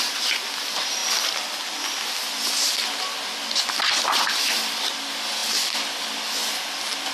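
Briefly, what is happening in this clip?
Pages of a large photobook being turned and smoothed flat by hand.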